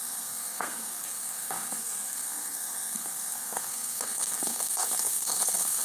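Chopped onion, garlic and green chilli sizzling steadily in hot oil in an iron kadhai, with turmeric, red chilli and garam masala just added. Just before four seconds in, a steel ladle knocks sharply against the pan and then stirs, scraping and clinking against the metal.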